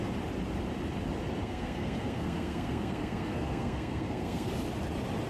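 Steady low rumble of wind and surf at a seawall, with a brief hiss near the end.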